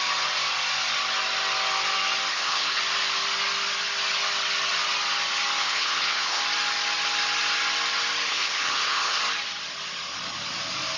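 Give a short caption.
Supercharged 6.2-litre LT5 V8 of a C7 Corvette ZR1 at full throttle on a chassis dyno, its pitch climbing steadily through a long pull.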